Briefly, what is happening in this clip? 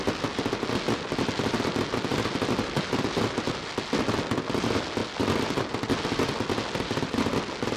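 Aerial fireworks barrage: shells and rising comets bursting overhead in rapid, densely overlapping bangs with no letup.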